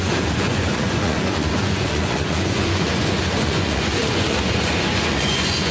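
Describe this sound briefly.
Freight cars of a mixed manifest train (covered hoppers, tank cars, boxcars) rolling past at close range, a steady rumble and rattle of steel wheels on the rails that holds level throughout.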